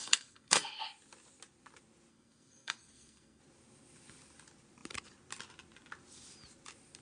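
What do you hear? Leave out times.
Sharp plastic clicks and clacks from handling a DX Dragvisor Zwei toy.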